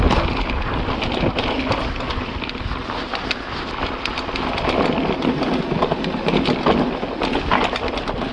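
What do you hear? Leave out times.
Mountain bike rolling over a rough trail: a steady noise of tyres and wind, broken by many sharp clicks and rattles from the bike.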